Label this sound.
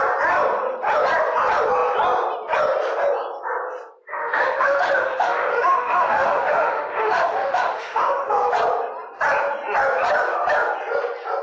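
dogs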